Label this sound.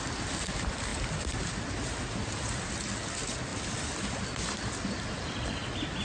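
fern picking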